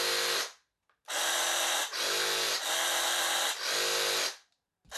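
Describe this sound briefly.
Two Ryobi 18V cordless reciprocating saws, the newer RRS18-0 and the older RRS1801M, run free in the air with no load.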